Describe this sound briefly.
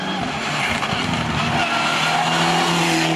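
Mitsubishi Lancer Evolution rally car's turbocharged four-cylinder engine at full throttle as the car drives past up a hill climb.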